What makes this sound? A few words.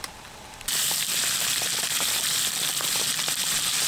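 frying pan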